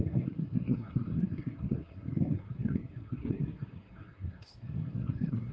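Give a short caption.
Wind buffeting the microphone outdoors.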